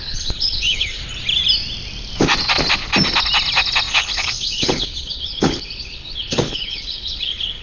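Many small birds chirping and twittering at a low level, with several short, sharp clicks scattered between about two and six and a half seconds in.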